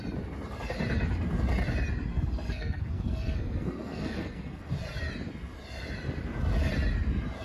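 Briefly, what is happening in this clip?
Double-stack intermodal container train passing at speed.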